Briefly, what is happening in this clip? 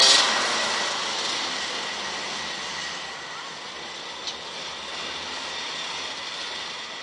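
A pack of Rotax Junior two-stroke racing kart engines running hard together, their many notes overlapping and rising and falling with speed.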